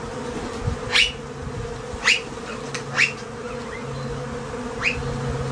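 Honey bees buzzing steadily, a crowd of workers on a brood frame taken out of the hive. About six short, sharp rising chirps cut through the hum.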